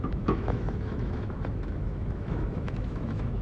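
Steady low room noise of an auditorium PA, with a few faint clicks and indistinct distant sounds.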